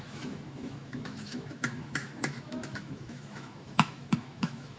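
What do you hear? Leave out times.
Irregular sharp clicks and taps of small plastic toy pieces being handled, with quick runs of clicks in a few places, over a faint steady low hum.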